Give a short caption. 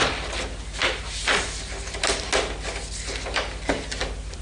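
Plastic reflector sheet of an LCD TV backlight being rustled and pressed into place by hand, with a string of sharp clicks and taps.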